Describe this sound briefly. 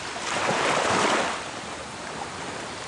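Ocean waves washing as a steady rushing sound.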